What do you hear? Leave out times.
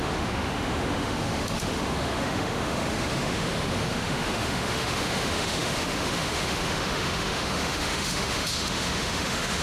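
Steady roar of a tall alpine waterfall close by, with wind buffeting the microphone and a few faint clicks.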